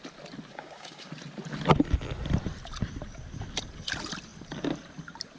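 Creek water splashing and sloshing close to the microphone, with scattered clicks and taps, as a small Australian bass is handled and let back into the water. A low rumble on the microphone comes in about two seconds in.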